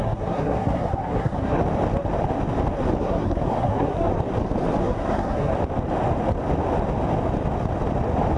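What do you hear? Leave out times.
Steady wind rush buffeting the microphone of a motorcycle riding at highway speed, mixed with the motorcycle's road and engine noise.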